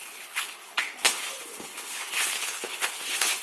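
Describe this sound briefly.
Clear plastic shrink wrap crinkling and crackling as it is peeled and pulled off a laptop box by hand.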